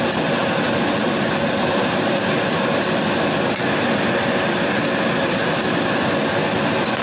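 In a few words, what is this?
kitchen noise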